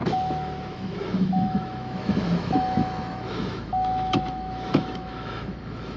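Chevrolet SUV's dashboard warning chime repeating as a steady series of long single-pitch beeps, about one every second, over the low hum of the freshly started engine idling. Two short clicks come near the end.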